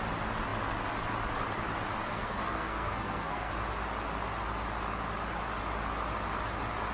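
Electric desk fan running: a steady rush of air with a low, even motor hum underneath.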